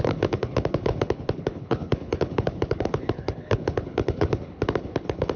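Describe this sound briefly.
Aerial fireworks going off in a dense, rapid barrage of bangs and crackles.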